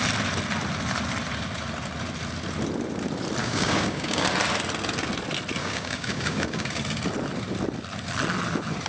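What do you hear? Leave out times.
Engines of lifted, big-tyred mud-bogging trucks running, their sound rising and falling.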